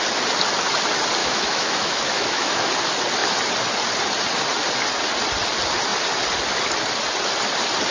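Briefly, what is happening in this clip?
Creek water rushing steadily through a breach in a beaver dam.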